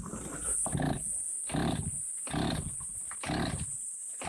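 Petrol brush cutter with a metal tipped-saw blade cutting weeds, its engine surging about once a second in five or six bursts.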